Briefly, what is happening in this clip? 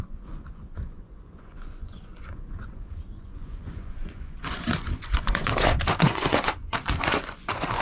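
Crinkly material being handled and torn: scattered crackles and clicks.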